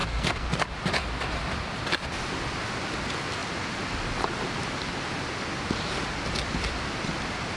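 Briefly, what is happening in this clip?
A small hand scoop digging into soil and leaf litter: scattered scrapes and crunches over a steady rushing background noise.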